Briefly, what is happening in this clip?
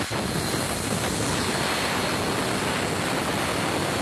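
CNC plasma torch cutting through 30 mm steel plate: a loud, steady rushing hiss of the arc and its air jet.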